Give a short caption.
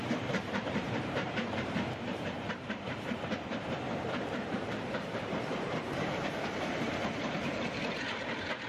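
Steam locomotive passing under power, its exhaust chuffing in a rapid, even beat.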